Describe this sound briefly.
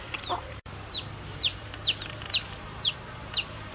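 Chickens.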